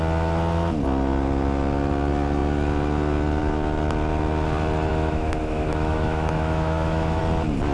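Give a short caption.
Yamaha WR250's single-cylinder four-stroke engine being ridden hard.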